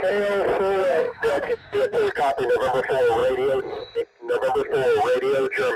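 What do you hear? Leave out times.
Tevel-5 FM amateur satellite downlink coming through an Icom IC-2730A transceiver's speaker: garbled voices of operators calling, broken by bursts of static hiss and drop-outs as signals fade in and out.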